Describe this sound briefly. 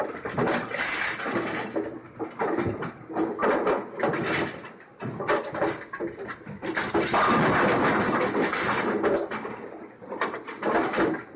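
AMF 82-70 bowling pinsetter running: a loud, continuous mechanical clatter with repeated knocks and bangs as pins are carried along the distributor and dropped into the turret bins.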